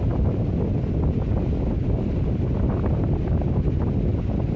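Steady low rumble of air buffeting the microphone, with faint rustles and clicks of the phone box and charging cable being handled.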